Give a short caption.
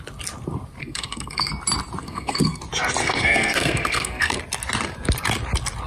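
A small dog crunching dry kibble from a ceramic bowl.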